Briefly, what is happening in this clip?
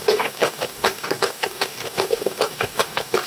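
Close-miked eating of jjajang (black-bean sauce) instant noodles: a series of loud, long slurps as strands are sucked in, about five in all.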